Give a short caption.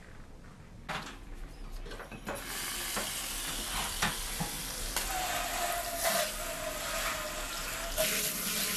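Leftover wort and trub poured from a stainless steel Grainfather kettle into a toilet, in several splashing pours with knocks of the metal kettle.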